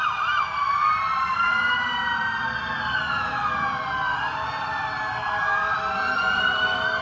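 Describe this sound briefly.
Several emergency-vehicle sirens from passing fire, police and ambulance vehicles wailing at once, their pitches sweeping up and down and overlapping.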